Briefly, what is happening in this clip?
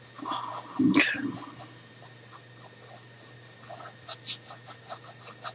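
A small paintbrush stroking paint onto a canvas: faint, scratchy short strokes.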